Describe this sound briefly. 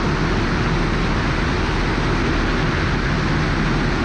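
Cessna 150's four-cylinder Continental O-200 engine and propeller droning steadily in flight, heard from a camera mounted outside under the wing, with heavy wind rush over it.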